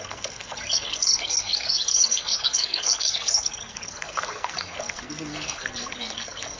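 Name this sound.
songbird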